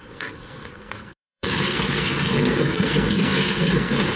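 Sink faucet running, its stream splashing onto a head being rinsed beneath it in the basin; the steady rush starts abruptly about one and a half seconds in.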